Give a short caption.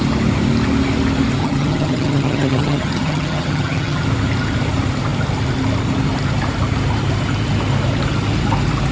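An engine running steadily at a low pitch.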